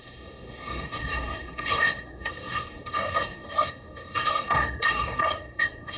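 Plastic slotted spatula scraping browned ground beef out of a nonstick skillet into a pot: a quick run of scrapes, the pan ringing faintly with each stroke, with a few sharper knocks about four and a half seconds in.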